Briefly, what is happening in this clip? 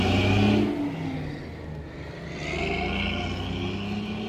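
Water tanker truck's diesel engine running.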